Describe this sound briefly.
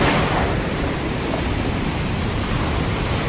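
Thunderstorm ambience over the sea.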